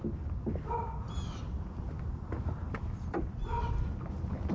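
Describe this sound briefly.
A wheelbarrow with an orange plastic tub and a metal frame being handled on pavement.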